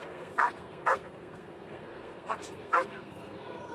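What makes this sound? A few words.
dog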